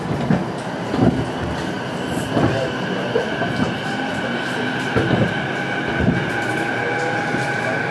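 Running sound heard inside an E233 series electric train motor car: the wheels knock over rail joints about five times at uneven intervals beneath a steady high whine, and a tone starts rising near the end.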